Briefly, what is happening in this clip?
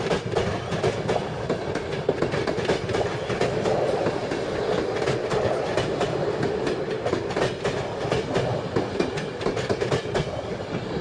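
Express passenger train hauled by an EP09 electric locomotive approaching and passing close by.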